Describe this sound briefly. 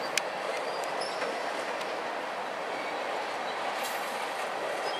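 Freight cars (gondolas and tank cars) rolling slowly past under a slow order, a steady rumble of steel wheels on rail with occasional sharp clicks.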